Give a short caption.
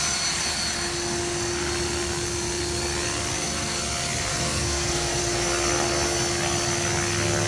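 Align T-Rex 500 electric RC helicopter running at speed: a steady high-pitched whine from its brushless motor and gears over the whirr of the spinning rotor blades.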